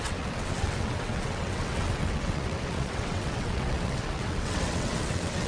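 Rough storm surf pounding a seawall, mixed with strong wind buffeting the microphone. About four seconds in, a big wave breaks over the wall and the hiss of surf and spray grows brighter.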